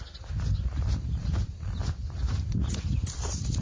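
Bare feet walking on snow, over a low rumble on the phone's microphone.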